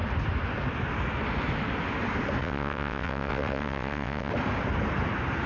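Road traffic passing by: a steady wash of car tyre and engine noise, with a few faint short chirps near the middle.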